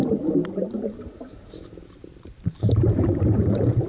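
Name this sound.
underwater water noise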